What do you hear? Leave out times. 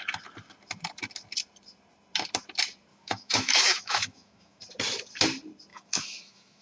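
Screwdriver work and handling on a plastic laptop underside: irregular clicks, ticks and knocks of the screwdriver, screws and plastic parts.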